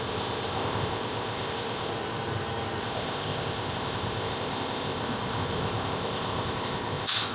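A steady machine hum with several steady tones, like a running electric fan or air-conditioner, and a single sharp knock near the end.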